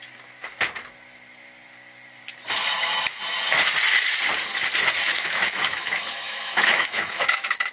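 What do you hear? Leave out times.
Rear-loader garbage truck hopper at work.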